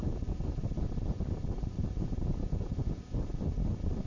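Loud, irregular low rumbling noise on the microphone, like wind or handling noise, with no clear tones or distinct events.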